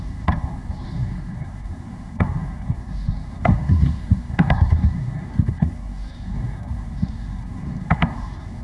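Computer mouse and keyboard clicks: about five sharp, separate clicks a second or two apart, with soft low thuds of desk handling around the middle, as text is copied, pasted and posted.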